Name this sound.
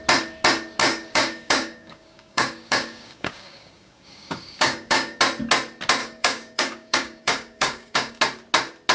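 hammer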